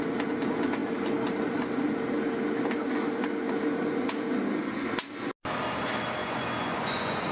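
Roll forming machine for PV support profiles running, a metal profile feeding through its forming rollers: a steady mechanical hum with scattered clicks. The sound cuts out briefly about five seconds in and comes back as a different, higher-pitched running noise.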